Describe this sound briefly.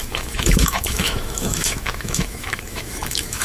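Close-miked crunching and chewing of chocolate-covered potato chips.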